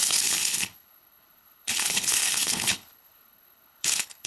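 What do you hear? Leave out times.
Stick (arc) welding on the steel cutter bar of a walk-behind tractor sickle mower.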